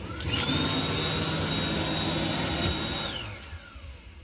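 Train restroom hand dryer under the sink shelf blowing: a loud rush of air with a motor whine that rises as it spins up about half a second in. The whine holds steady, then winds down and fades a little over three seconds in.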